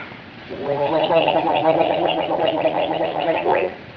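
A man gargling: a pitched, fluttering gurgle that starts about a second in and lasts about three seconds.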